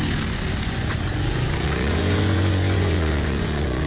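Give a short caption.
Motorcycle engine running at low speed on a rough gravel mountain track.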